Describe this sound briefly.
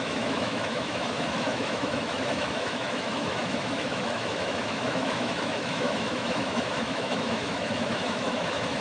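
Mountain stream rushing and splashing over boulders in a small cascade: a steady, even rush of water.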